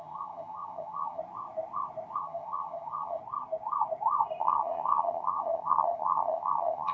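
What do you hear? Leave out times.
Emergency-vehicle siren in a fast yelp.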